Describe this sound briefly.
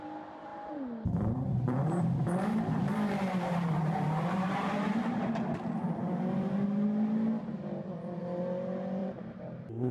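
Several different cars' engines and exhausts revving, one after another, each rev rising and falling in pitch, broken by abrupt cuts between clips.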